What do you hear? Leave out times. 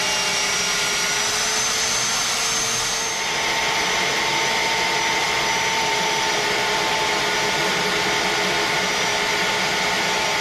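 DeWalt magnetic drill press running with a 1/2-inch bit, drilling a series of holes through steel tubing.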